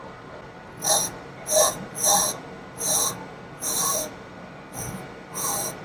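Diamond dresser dressing the flat face of a running tool and cutter grinder's grinding wheel: seven short scratchy hisses, each a pass of the diamond across the wheel, less than a second apart. A steady machine hum runs underneath.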